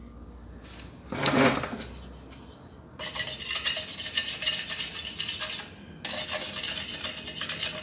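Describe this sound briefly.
Chemical paint remover fizzing and crackling on a bike frame and chrome handlebar as the softened paint blisters and lifts, a dense crackling hiss that cuts out abruptly several times.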